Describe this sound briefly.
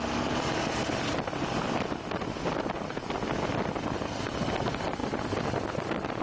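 A 2008 Harley-Davidson Fat Bob's air-cooled V-twin running steadily under way, heard from the rider's seat under heavy wind buffeting on the microphone.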